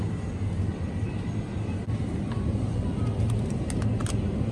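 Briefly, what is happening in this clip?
Steady low hum of open refrigerated supermarket display cases. A few short clicks and crackles come from plastic-wrapped meat trays being handled.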